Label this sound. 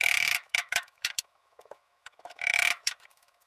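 hand tool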